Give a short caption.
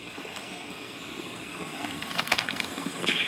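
On30 model steam locomotive and caboose rolling along the track, the running rumble growing louder as the train comes closer.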